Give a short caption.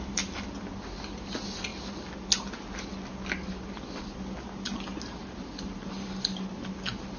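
A person chewing a mouthful of hot dog close to the microphone: scattered small crunches and mouth clicks.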